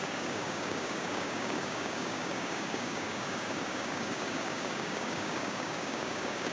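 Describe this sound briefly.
Debris flow: a surge of muddy water, gravel and boulders moving down a channel in moraine, heard as a steady rushing noise.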